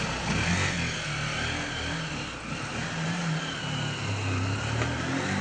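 Small delivery motorcycle engine running as the bike pulls away, its pitch rising and falling with the throttle. The sound starts suddenly.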